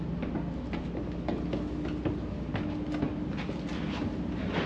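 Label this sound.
ferry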